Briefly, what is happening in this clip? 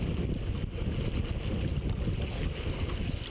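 Wind buffeting the microphone over water rushing and splashing along the hull of a Merit 25 sailboat heeled over and beating to windward. A steady, loud, low rumble with no breaks.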